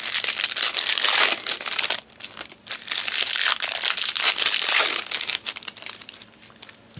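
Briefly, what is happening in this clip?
Trading-card pack wrappers being crinkled and torn open by hand, a run of irregular crackly rustles with short pauses.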